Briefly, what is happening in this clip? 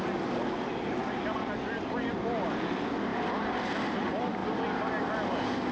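A pack of WISSOTA Street Stock race cars at racing speed on a dirt oval, their V8 engines running together in a loud, steady din.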